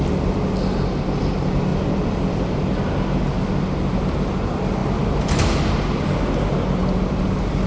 Main railway station Zagreb
kolodvor, main hall, part of the EBU sound workshop
City of Zagreb, Croatia, June 2010